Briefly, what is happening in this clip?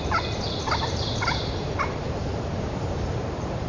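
Turkey calling in the woods.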